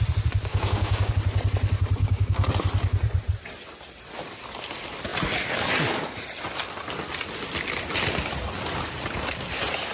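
A vehicle engine idling with an even low pulse, switched off about a third of the way in. Scattered crackles and rustles follow, like brush and twigs being trodden.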